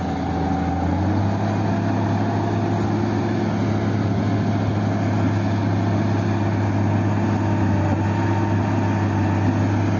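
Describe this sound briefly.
Tata Hitachi hydraulic excavator's diesel engine running under work, with a whining tone from the hydraulics that slides up and down in pitch as the boom carries and lowers a concrete pipe.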